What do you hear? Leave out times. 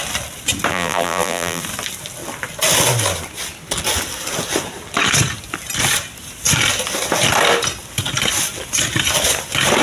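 Manual sand mining with hand tools: an iron bar prying loose volcanic sand from a cliff face and metal tools scraping through sand and gravel.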